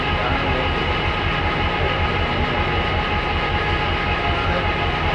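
Diesel passenger train idling while stopped at a station: a steady engine hum with a low, even throb and a faint steady whine above it.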